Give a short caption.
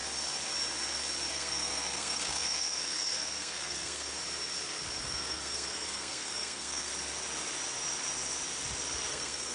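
Large multirotor crop-spraying drone flying overhead, its propellers giving a loud, steady buzz. A constant high-pitched whine sits over it, and low wind buffets hit the microphone now and then.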